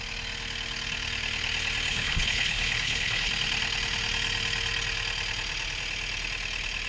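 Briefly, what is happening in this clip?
2014 Cat 262D skid steer's diesel engine idling steadily. It grows louder.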